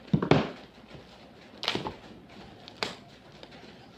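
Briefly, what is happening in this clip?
Black plastic parcel wrapping being torn and crinkled by hand as it is pulled off a box, in irregular rips and rustles with a few dull knocks of the package on the table.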